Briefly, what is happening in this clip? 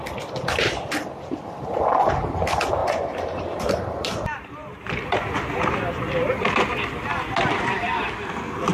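Skateboards rolling over hard ground with wheel noise and repeated sharp clacks and knocks of boards striking the surface, with people talking in the background.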